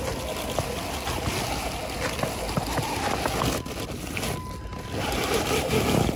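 Radio-controlled 4x4 scale crawler driving through deep snow: its tyres crunch and pack the snow in a steady crackle, over a faint thin whine of its small electric motor and gears.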